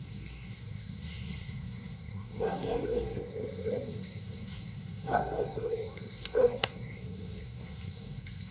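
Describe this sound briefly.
Crickets chirring in a steady high drone.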